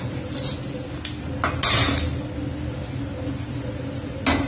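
Lighting a gas stove burner and handling a steel kadhai: one sharp metallic clank with a short ring about two seconds in, and a few fainter clicks near the end.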